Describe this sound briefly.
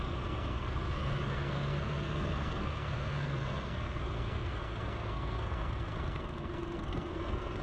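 Suzuki FZ50 moped's small two-stroke single-cylinder engine running steadily under way on a dirt road, with road noise.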